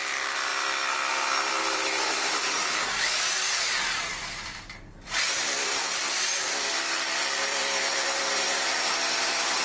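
Bosch rotary hammer drilling into a ceramic-tiled wall, running steadily in two long runs with a brief stop about four and a half seconds in.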